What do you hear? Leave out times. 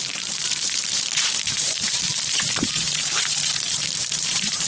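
Splash-pad water jets spraying up from ground nozzles and spattering on wet concrete.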